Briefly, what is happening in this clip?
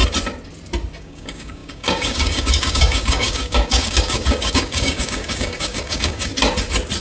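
Carrots being grated on a hand grater: fast, rasping back-and-forth strokes in long runs, stopping briefly a few times, with the shreds falling into a pan below.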